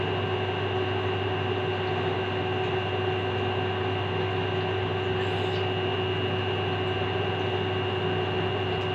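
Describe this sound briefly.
Electric fan running with a steady hum.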